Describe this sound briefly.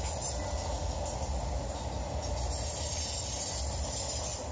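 Freight cars of an intermodal train, flatcars carrying semi-trailers, rolling past: a steady, loud rumble of steel wheels on rail with a high hiss.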